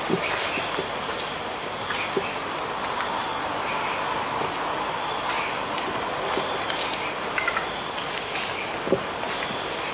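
Steady high trilling of night insects, with a few faint knocks and one sharper click late on.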